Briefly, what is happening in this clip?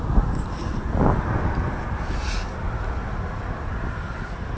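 Wind buffeting a phone's microphone, with faint knocks and rubbing from the phone being handled.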